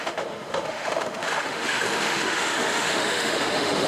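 Skateboard wheels rolling over asphalt: a few knocks in the first second and a half, then a steady rolling noise that grows louder and holds.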